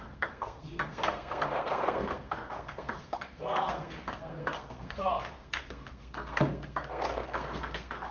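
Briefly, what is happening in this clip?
Table tennis multiball drill.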